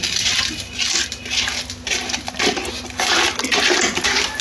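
Hand stirring and kneading thick ncha, a palm-oil sauce, in a clay pot: irregular wet squishing strokes.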